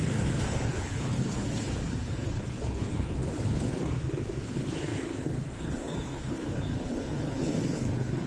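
Motorcycle on the move: engine running with a steady low rumble of wind buffeting the microphone.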